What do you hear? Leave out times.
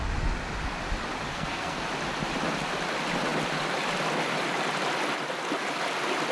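Steady rushing noise.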